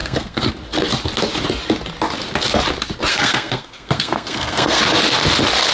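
Cardboard LEGO set box being opened by hand, with a run of short taps, scrapes and clicks as the lid and flaps are worked loose. From about four and a half seconds in, the plastic bags of LEGO pieces crinkle as they are handled.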